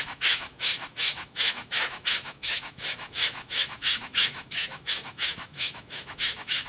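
Hand-squeezed rubber air blower puffing air over a microscope's field lens to clear dust, in a quick run of short hisses about three a second.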